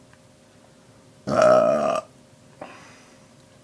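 A man's loud burp about one and a half seconds in, lasting under a second, followed by a much fainter short sound about a second later.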